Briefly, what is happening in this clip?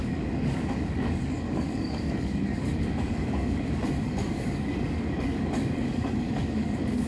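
Freight train of steel hopper wagons rolling past close by: a steady heavy rumble of wheels on rail, with a continuous clickety-clack as the wheels run over rail joints.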